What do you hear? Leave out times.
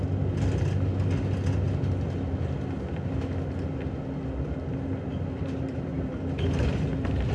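Inside a moving city bus.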